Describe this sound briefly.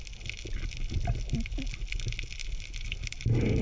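Underwater sound through a camera housing: muffled water movement and gurgling, with scattered clicks and knocks as the diver handles the speared fish and speargun.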